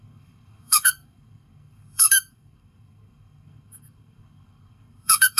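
High-pitched squeaks in quick pairs: two about half a second in, two more a second later, then a run of four near the end.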